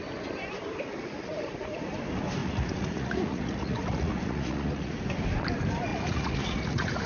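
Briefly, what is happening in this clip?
Outdoor swimming-lake ambience: wind rumbling on the microphone under distant voices of people and children in the water.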